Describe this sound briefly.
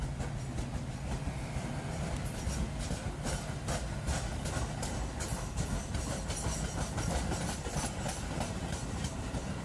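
Trains moving through a station.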